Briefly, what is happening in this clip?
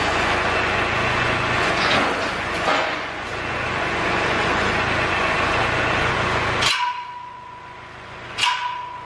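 Tractor engine running steadily while its three-point quick hitch lifts and latches onto a pallet-fork frame.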